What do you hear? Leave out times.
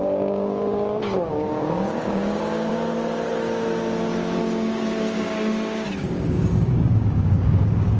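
Drag-racing street cars' engines revving hard and accelerating down the strip. The pitch climbs again and again with sharp dips, like quick gear changes, in two similar runs.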